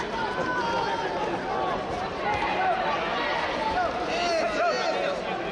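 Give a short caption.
Crowd hubbub in a big sports hall: many voices talking and shouting at once, with no single voice standing out.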